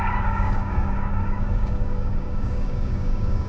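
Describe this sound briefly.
Pickup truck driving along a dirt road, heard from inside the cab: a steady engine and road rumble.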